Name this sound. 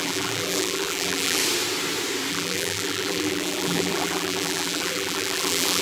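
machine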